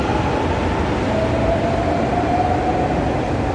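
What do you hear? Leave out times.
Metro train in an underground station.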